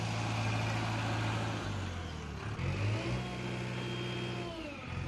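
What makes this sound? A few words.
backhoe loader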